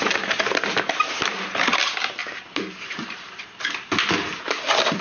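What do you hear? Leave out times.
Side cutters snipping the plastic ties that hold a boxed RC car in its cardboard tray: a few sharp clicks.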